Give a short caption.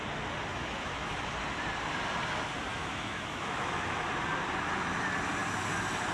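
CAF Urbos tram running, heard from inside: steady rolling and motor noise.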